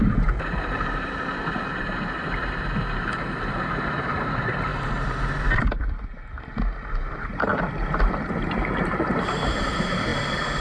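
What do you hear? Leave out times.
Underwater sound picked up through a diver's camera housing: the steady hum of a boat engine carried through the water, with a few sharp knocks.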